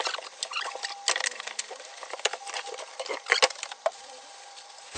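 Boxed bench grinder being pulled slowly out of its packaging: the packing scrapes and crackles in quick irregular clicks, with faint squeaks.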